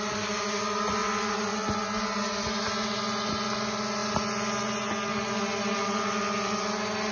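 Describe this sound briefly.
Small DJI Mini quadcopter's propellers whining steadily as it lifts off and hovers close by, a buzz made of several steady tones.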